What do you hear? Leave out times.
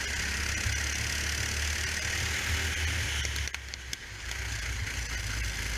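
Racing kart's engine running at race speed, heard from onboard with wind and tyre noise.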